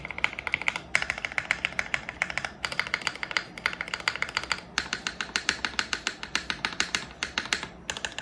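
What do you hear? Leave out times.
Typing on a mechanical keyboard: lubed SP-Star Meteor White linear switches in an o-ring-gasket-mounted Maker Scarlet TKL with a POM plate.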